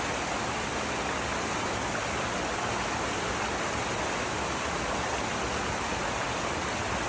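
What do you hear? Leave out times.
Rocky stream running over stones below a waterfall: a steady, unbroken rush of water.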